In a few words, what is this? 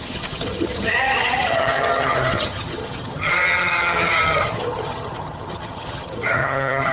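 sheep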